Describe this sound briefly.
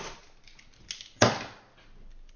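Cardboard trading-card hobby boxes being slid, handled and stacked on a mat-covered table.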